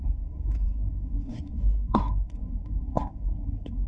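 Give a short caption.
A person biting and chewing crunchy pale edible clay close to the microphone.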